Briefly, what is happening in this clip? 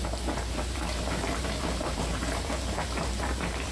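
Breaded pork cutlets deep-frying in hot oil in a frying pan: a dense, steady crackle of bubbling oil with occasional louder pops, starting as the first cutlet is lowered in.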